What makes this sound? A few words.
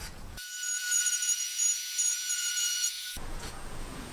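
router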